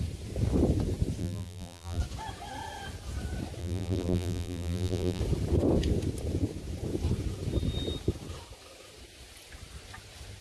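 Footsteps and rustling on dry straw mulch while a plastic watering can is handled. A rooster crows faintly about two and a half seconds in.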